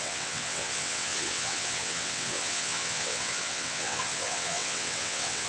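Jewel's Rain Vortex, a tall indoor waterfall falling through a glass dome, pouring in a steady, unbroken rush of water. Faint crowd voices sound underneath.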